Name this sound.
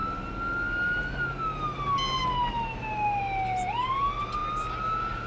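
siren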